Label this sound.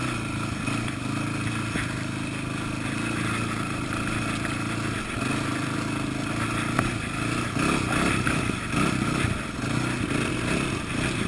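vehicle engine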